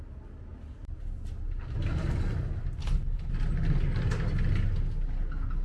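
Sliding wardrobe door rolling along its track, a rumble that swells about two seconds in and fades a few seconds later, with a few light clicks.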